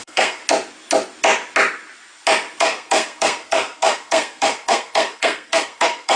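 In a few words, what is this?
wood chopping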